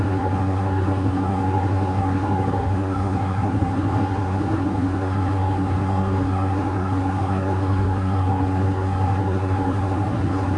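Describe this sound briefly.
Diamond DA42's twin engines and propellers running steadily, heard inside the cockpit, with a constant drone and a steady whine above it that never changes, a sign of a held power setting.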